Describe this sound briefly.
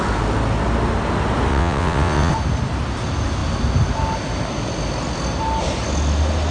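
Steady road-vehicle noise with a low engine hum.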